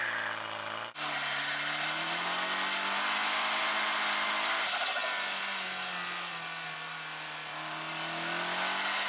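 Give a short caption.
Puma Clubman race car's engine at full throttle, heard from onboard.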